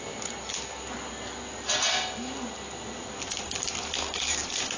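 Plastic wrapper of a Dairy Milk chocolate bar crinkling as it is torn open by hand, with a few sharp clicks, a brief tearing rasp about two seconds in, and dense crackling in the second half.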